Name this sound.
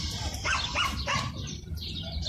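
rooster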